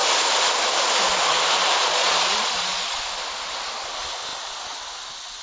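Recorded sea-wave sound played back from a laptop: a wash of surf that is loud at first and slowly fades away.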